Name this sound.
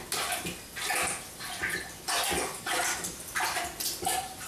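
toilet plunger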